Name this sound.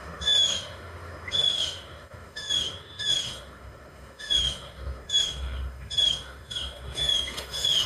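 songbird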